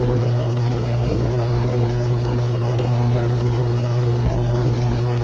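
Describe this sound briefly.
Turboprop airliner's engines and propellers heard from inside the cabin during the takeoff run: a loud, steady drone with a strong low hum.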